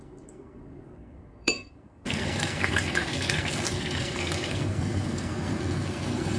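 A single bright clink about one and a half seconds in, then a steady sizzle with scattered crackles from chicken wings frying in oil in a frying pan.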